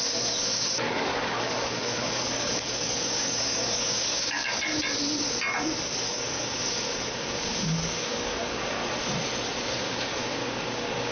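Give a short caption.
Egg-and-cabbage toast patties sizzling on a flat steel griddle, the hiss swelling and easing. A metal spatula and tongs clink and scrape a few times, over a steady low hum.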